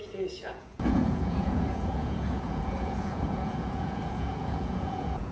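A brief voice, then from about a second in the steady rumble of an electric train running, with a held whine that stops near the end.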